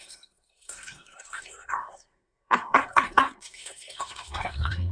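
Coconut milk poured from a plastic jug into a wok of chicken pieces, splashing and pattering irregularly onto the meat, with a low hum coming in near the end.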